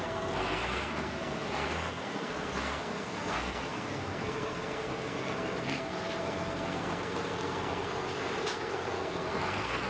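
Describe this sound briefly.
Longtail boat engine running steadily under way.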